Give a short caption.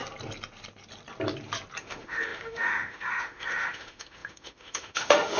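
Fried chicken pieces dropped one at a time into thick masala in a steel kadai, with wet plops and light clinks of a steel spatula against the pan.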